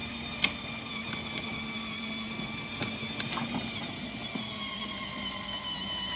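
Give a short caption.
Electric drive motors and gearbox of a battery-powered ride-on toy Audi R8 Spyder whining as it drives.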